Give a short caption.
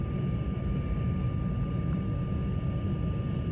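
Cabin noise of an Embraer 190 taxiing, heard from inside.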